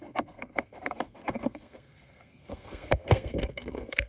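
Handling of the plastic air filter housing in a car engine bay: a run of scattered plastic clicks and knocks, with a louder cluster of knocks and low thumps about three seconds in.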